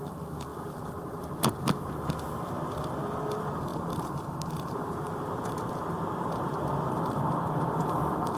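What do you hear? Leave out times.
Ford Mondeo Mk3 heard from inside the cabin while driving.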